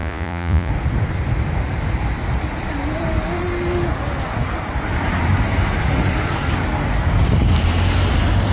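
A steady low outdoor rumble that swells about seven seconds in, with a faint brief tone around three seconds in.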